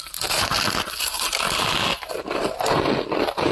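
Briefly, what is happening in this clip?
Matcha-dusted shaved ice being bitten and chewed: fast, steady crunching all through.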